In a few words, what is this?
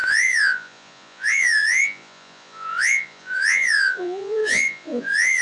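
whistling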